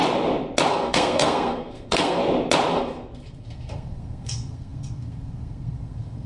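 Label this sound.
pistol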